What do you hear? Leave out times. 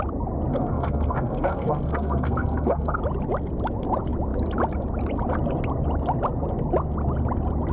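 Underwater ambience: continuous bubbling and gurgling, with many small bubbles giving quick rising blips over a steady low rumble.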